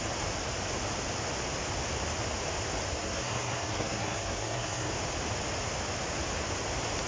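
Steady rush of flowing water from a nearby river, an even unbroken hiss with no distinct strokes standing out.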